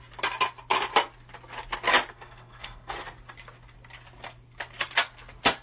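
Plastic Nerf-style foam-dart blasters being cocked and handled: a series of sharp, irregular plastic clacks and clicks, bunched at the start, about two seconds in and near the end.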